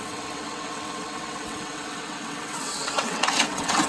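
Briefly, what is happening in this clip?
Tow truck's hydraulics running with a steady hum.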